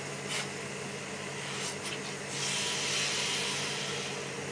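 Steady drone of running machinery holding a constant low hum, with a single click about half a second in and a rush of hiss a little past the middle that lasts about a second and a half.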